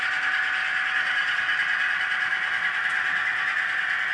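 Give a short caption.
Model railroad freight cars rolling along the track, a steady rolling hiss of wheels on rail.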